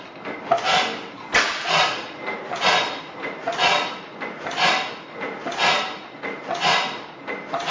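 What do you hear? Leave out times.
10 HP Schleicher Schumm slide-valve stationary gas engine running steadily on propane, its valve gear and mechanism giving a regular rhythm of sharp mechanical clacks.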